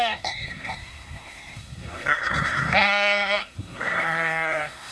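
Sheep in a flock bleating, four calls one after another, the second one fainter.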